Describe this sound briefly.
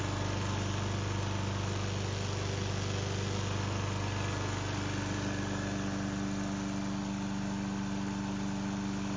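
Briggs & Stratton Quantum single-cylinder flathead engine on a walk-behind lawn mower running steadily.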